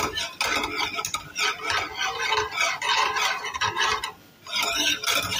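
Wire whisk stirring a liquid milk-and-agar pudding mixture in a metal pot, the wires swishing and scraping against the pot. The stirring breaks off briefly a little before four and a half seconds in.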